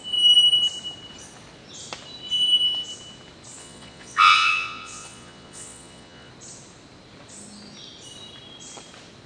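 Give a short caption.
Male three-wattled bellbird calling.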